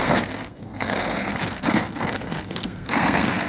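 Plastic grocery packaging crinkling and rustling as packs are moved around in a shopping cart, with a short break a little over half a second in.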